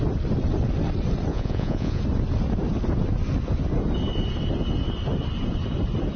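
Wind buffeting the microphone on a moving Suzuki scooter, with the ride's engine and road noise underneath. About four seconds in, a steady high tone begins and lasts about two and a half seconds.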